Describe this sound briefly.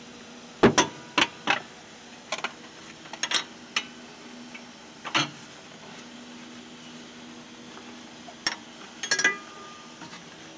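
A steel wrench clinking and knocking against a car's rear brake caliper bracket and its bolts as the bracket is being unbolted.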